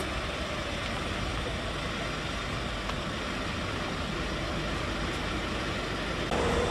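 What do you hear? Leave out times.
Steady motor-vehicle noise: an engine and road noise running evenly without pauses.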